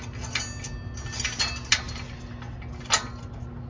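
Light metallic clicks and clinks, about five spread through, as a bolt and washer are fitted through the zinc-plated steel bracket plate of an adjustable welding table.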